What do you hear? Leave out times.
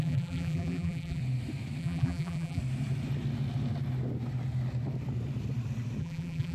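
Engine of a 1950s Buick four-door sedan running steadily at low revs as the car creeps forward, with the note deepening briefly a couple of times.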